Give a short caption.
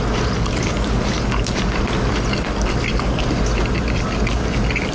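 A person chewing a bite of a hamburger fatty melt sandwich, with many small, irregular clicks scattered throughout.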